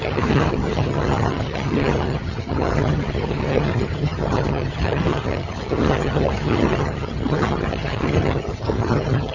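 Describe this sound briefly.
Floodwater rushing and swirling along a flooded street, a steady wash of water noise, with gusts of wind buffeting the microphone.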